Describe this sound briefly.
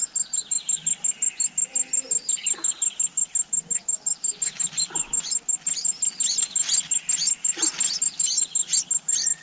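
Red-whiskered bulbul nestlings and parent calling at the nest.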